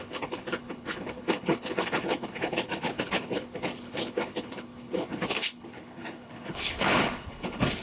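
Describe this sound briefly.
Irregular clicks, knocks and clatter of hands and tools working on a car's plastic front bumper and trim.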